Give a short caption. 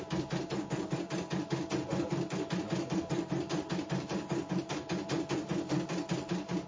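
Computerised embroidery machine stitching a design, its needle mechanism running in a rapid, steady rhythm of stitches. It is a test run after the machine was serviced for a rough, grinding rotation.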